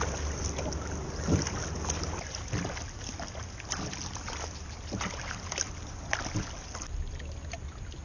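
Kayak paddle blades dipping and pulling through the water, with short splashes and drips every second or so, over steady water lapping and a low rumble of wind.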